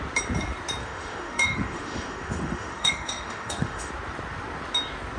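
Metal spoon and fork clinking against each other and the dishes while eating: a series of sharp clicks with a short ringing tone, several in quick succession about two and a half seconds in, with soft chewing sounds between.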